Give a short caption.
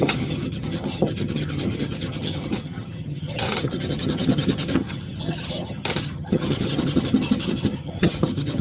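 Eraser rubbed quickly back and forth on paper, rubbing out pencil lines, in rapid scratchy strokes with a few short pauses.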